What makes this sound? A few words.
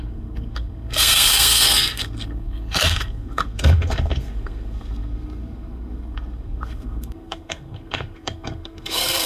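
power tool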